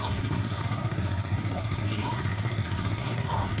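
An engine idling steadily, with a fast, even low rumble, while voices talk over it.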